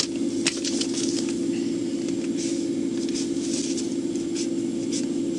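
A steady hum with irregular crackles and rustling clicks over it.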